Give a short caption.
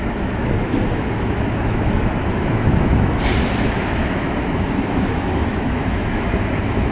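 City street ambience: a steady low rumble of traffic.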